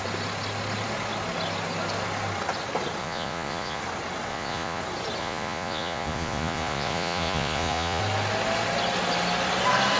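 Outdoor traffic noise: a motor vehicle's engine hum that fades in and out over a steady background rush.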